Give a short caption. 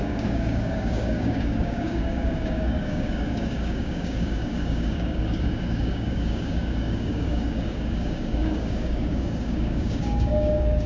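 Interior running noise of a 209 series EMU: a steady low rumble from wheels and track, with the GTO-VVVF inverter and traction motor whine in several tones gliding steadily down in pitch.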